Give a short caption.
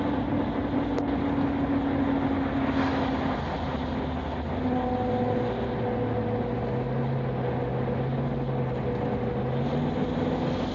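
Car engine running under way, its pitch rising and falling several times with the throttle, over steady road and wind noise, heard from inside the cabin.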